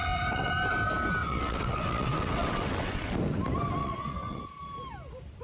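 Riders screaming as a log flume boat plunges down a big drop, over rushing water and wind buffeting the microphone. One long held scream starts right at the drop, a second shorter one comes about three and a half seconds in and trails off downward, then the rush dies down near the end.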